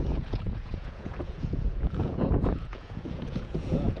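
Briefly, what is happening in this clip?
Wind buffeting the microphone, with water sloshing against the hull of a small fishing boat drifting at sea.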